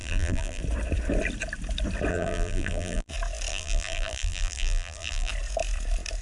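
Underwater ambience picked up by a camera in its housing: a steady low rumble of water movement with scattered clicks and crackles. The sound cuts out for an instant about halfway through.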